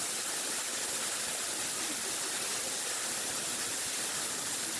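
Waterfall pouring steadily into a shallow rock pool: an even, unbroken hiss of falling water.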